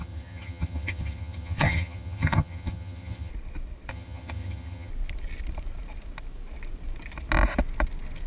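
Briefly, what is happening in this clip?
Wind buffeting a handheld action camera's microphone, with scattered knocks and rubs from the camera being handled, over a faint steady low hum.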